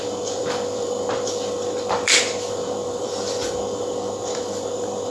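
A single sharp click about two seconds in, over quiet room tone with a faint steady hum.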